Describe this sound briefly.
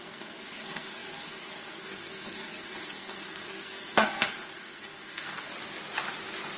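Noodles and vegetables sizzling in a frying pan as they are stir-fried with a wooden spatula, with a few sharp knocks of the spatula against the pan.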